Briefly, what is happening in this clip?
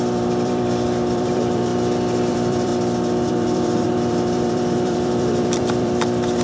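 American DJ UFO Pro moving-head light fixture running through its power-up initialization, its motors giving a steady hum made of several tones.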